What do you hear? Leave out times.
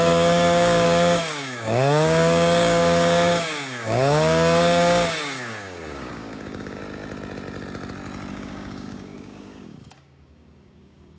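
Maruyama MB2620 26cc two-stroke brush cutter engine being test-started.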